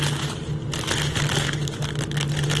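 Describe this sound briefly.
Small clear plastic zip-lock bag of diamond-painting rhinestone drills crinkling irregularly as it is handled and turned in the fingers.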